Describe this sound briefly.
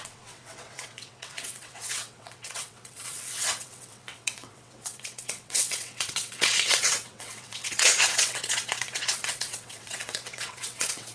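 Paper and stickers rustling and crinkling in irregular bursts as stickers are handled and placed in a sticker album, over a faint steady low hum.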